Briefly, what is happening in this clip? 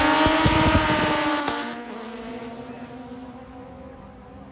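Honda race car accelerating hard down the drag strip, its engine note climbing steadily.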